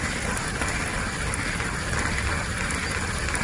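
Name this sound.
ambient noise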